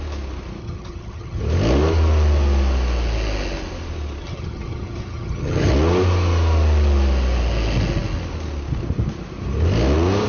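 Toyota GR Yaris RZ's 1.6-litre turbocharged three-cylinder engine revved three times at a standstill, about four seconds apart, through a Fujitsubo aftermarket exhaust with its valve open. Each rev climbs quickly and then falls back toward idle.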